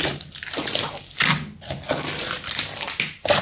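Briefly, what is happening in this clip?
Hands squishing and pressing a large mass of foam-bead slime, giving irregular wet pops and clicks.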